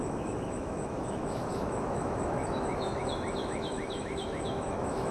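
Outdoor nature ambience: a steady hiss under a high insect chirr that pulses about four to five times a second. About two and a half seconds in, a bird sings a run of about seven quick repeated notes.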